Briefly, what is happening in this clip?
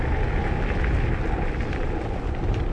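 Heavy wind buffeting on the microphone over the rumble of an electric scooter's over-inflated tyres on a frozen gravel path.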